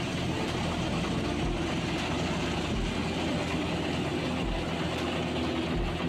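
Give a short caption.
Tractor-driven thresher running steadily under load as straw is fed in: a loud, continuous mechanical whir and rattle, with the 640 tractor's diesel engine running beneath it and a few brief low bumps.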